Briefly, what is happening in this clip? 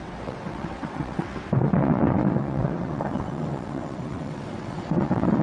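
Fireworks display going off.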